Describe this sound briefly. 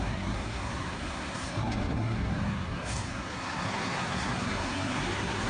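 Mack front-loader garbage truck lifting and emptying a steel dumpster.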